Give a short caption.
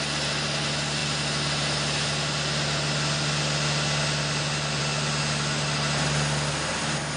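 Van's RV-6 light aircraft's piston engine and propeller heard from inside the cockpit, running steadily.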